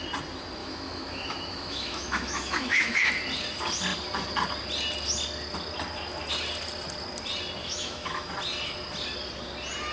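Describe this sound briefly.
Animal calls: a string of short, high chirps that rise and fall in pitch.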